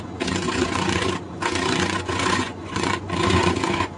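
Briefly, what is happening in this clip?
Wood lathe turning a large jackfruit-wood blank, the hand tool cutting into the spinning wood with a continuous scraping, rasping noise and a steady hum underneath.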